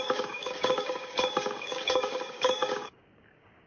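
Metallic bells ringing in a quick, even rhythm, a few strikes a second, cutting off suddenly about three seconds in, leaving faint room tone.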